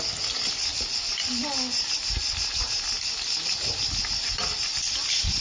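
Metal tongs clinking a few times against a pan and plate while fried eggplant slices are lifted out, the sharpest clink near the end, over a steady high chirring of insects.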